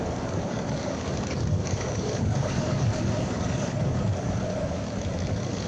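Motorcycle riding in town traffic, heard from a dashcam mounted on the bike: a steady low rumble of engine, tyres and wind on the microphone.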